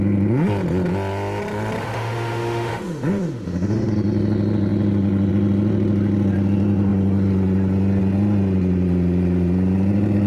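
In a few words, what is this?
motorcycle engine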